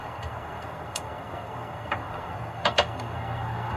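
A few sharp metal clicks and knocks as a steel cross-member is worked into place on a truck frame, with two louder knocks close together about three seconds in, over a steady low hum.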